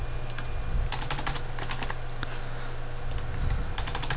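Computer keyboard keys tapped in several short quick runs, over a steady low hum.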